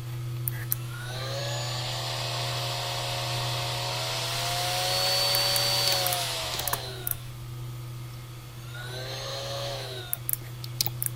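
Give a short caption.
Occasional mouse clicks over a steady low electrical hum.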